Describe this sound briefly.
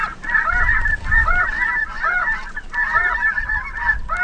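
Snow geese calling: a dense, unbroken chorus of many short, overlapping high-pitched honks. A low rumble comes and goes underneath.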